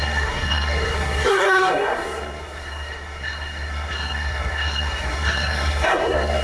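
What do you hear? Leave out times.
MBTA commuter-rail diesel locomotive, an MPI HSP46, approaching and passing a road grade crossing.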